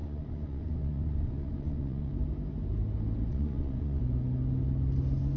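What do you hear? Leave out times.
Vehicle engine running steadily under load as it climbs a rutted dirt track.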